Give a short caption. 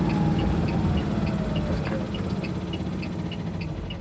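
Small Kubota diesel engine of an Aixam Mega Multitruck microcar van running while driving, heard from inside the cab close to the engine.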